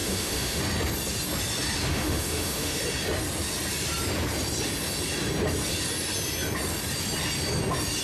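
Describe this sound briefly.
Freight train of tank cars and hoppers rolling past close by: a steady loud rumble of steel wheels on rail with clicking over the joints.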